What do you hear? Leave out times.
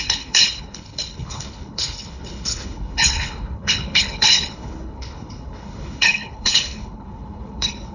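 Table being set: ceramic plates set down on a cloth-covered table and metal knives and forks laid on them, a run of short, sharp clinks of metal on china.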